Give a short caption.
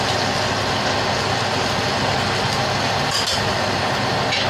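Chicken cooking in water in a stainless steel wok on the heat, with a steady hiss as it comes to the boil.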